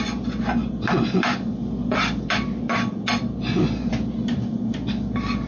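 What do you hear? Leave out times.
A spatula scraping and knocking against a speckled nonstick frying pan as food is scraped out into a stainless steel mixing bowl: irregular scrapes and clacks.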